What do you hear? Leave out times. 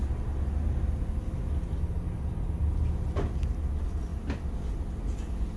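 Low, steady rumble of a city bus's engine heard from inside the cabin.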